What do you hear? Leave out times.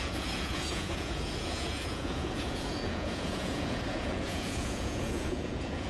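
Freight cars (covered hoppers and tank cars) rolling past on the rails: a loud, steady rumble and clatter of steel wheels on track.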